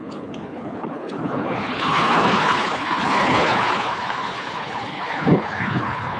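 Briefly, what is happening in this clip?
A motor vehicle passing on the road.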